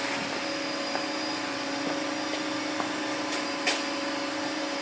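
Steady hum and whir of running machinery with a level whine through it, and a single light click about four seconds in.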